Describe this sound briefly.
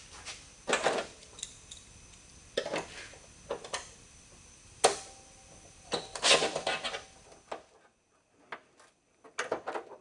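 Vise grips (locking pliers) being set and clamped on a sheet-steel patch panel and trunk lid: irregular metallic clicks and clinks of the pliers and tools against the steel, a few of them louder and briefly ringing.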